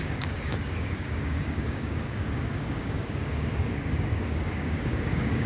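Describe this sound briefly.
Steady outdoor background noise with a strong low rumble.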